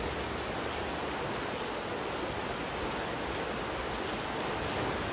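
Steady, even hiss of rushing water, unchanging throughout.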